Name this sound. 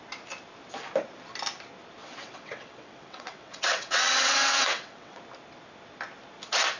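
electric screwdriver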